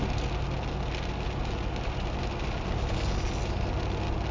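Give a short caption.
Steady engine hum and tyre noise on wet pavement, heard from inside a moving vehicle, with rain.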